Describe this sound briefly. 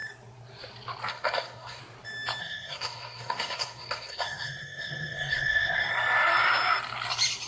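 Electric motor and speed control of a Traxxas Slash RC truck whining in on-and-off stretches as throttle is applied from the phone. Louder motor and gear noise follows as the truck drives off across the carpet.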